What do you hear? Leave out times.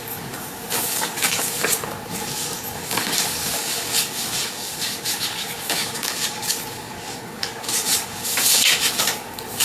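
Paper handling.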